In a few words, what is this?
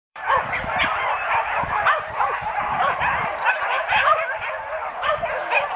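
dog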